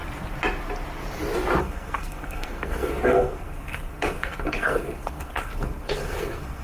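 A wooden spatula and a silicone spatula stirring chicken pieces and potato chunks in a wok: wet scraping and shuffling, with a few short sharp knocks against the pan.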